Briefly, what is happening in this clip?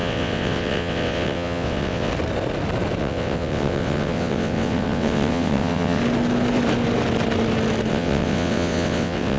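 Motorcycle engine running while riding at road speed, under a steady rush of wind and road noise.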